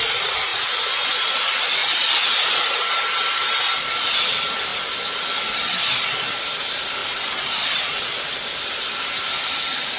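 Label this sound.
hair dryer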